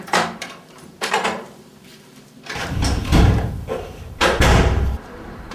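A series of handling knocks: two light knocks, then two heavier thuds, the louder of them about four and a half seconds in.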